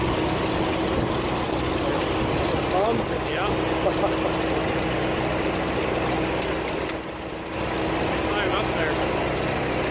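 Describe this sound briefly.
Engine running steadily at idle while a grain auger runs and grain pours from a grain truck's chute into the auger hopper, a continuous mechanical drone with a steady hum. The level dips briefly a few times.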